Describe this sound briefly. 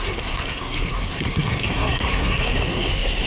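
Underwater ambience of the sea over a rocky reef: a steady wash of water noise with a low rumble and a constant fine crackle of clicks.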